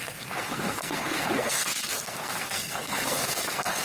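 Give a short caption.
Shallow pond water sloshing and splashing as two people wade through it, dragging a net. A few sharper splashes come now and then.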